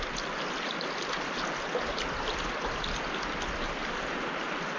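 Mountain river flowing: a steady rush of water, with a few faint ticks over it.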